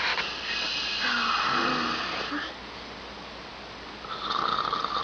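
A person snoring: two long snores, the second starting about four seconds in.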